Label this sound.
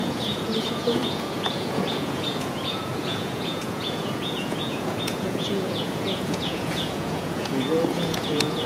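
chirping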